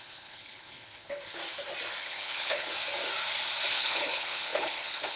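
Potatoes, tomatoes and onions sizzling in hot oil in a kadai, the sizzle growing louder about one and a half seconds in as a spatula stirs them, with a few short scrapes of the spatula against the pan near the end.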